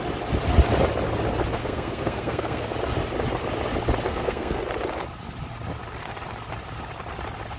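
Car driving on a paved road: steady engine and tyre rumble with wind buffeting the microphone. The rushing noise drops a little about five seconds in.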